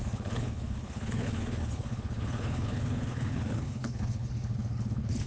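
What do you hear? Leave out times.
ATV engine running steadily as the quad rides along a leaf-covered trail.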